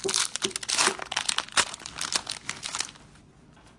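Foil-wrapped Magic: The Gathering booster pack crinkling and ripping as it is torn open, with dense crackling for about three seconds before it stops.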